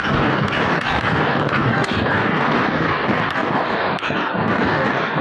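Many sharp, firecracker-like bangs and cracks go off in quick succession over a loud, continuous noisy din.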